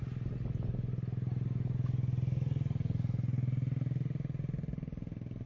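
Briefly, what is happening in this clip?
Small motor scooters riding along a narrow concrete quay, their engines humming steadily.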